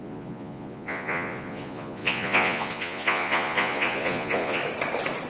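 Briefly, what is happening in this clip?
Audience applauding as a book is presented.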